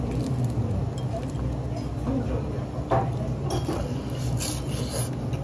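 Small restaurant ambience: a steady low hum with background voices and the clinks of dishes and glass, one sharper clink about three seconds in.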